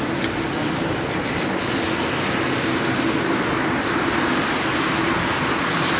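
Four GEnx turbofan engines of a Boeing 747-8 jumbo jet running on the runway: a steady jet rush with a constant hum underneath, growing slightly louder about two seconds in.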